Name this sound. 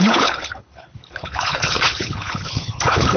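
water splashing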